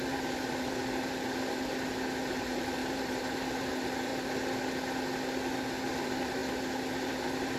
Sound effects > Other mechanisms, engines, machines
COMAv-Samsung Galaxy Smartphone, CU Seerite 6X6 Opaque Projector, Start, Run, Stop Nicholas Judy TDC
A Seerite 6X6 Opaque projector turning on, running and turning off.
projector, stop, seerite-6x6-opaque, start, turn-on, turn-off, Phone-recording, run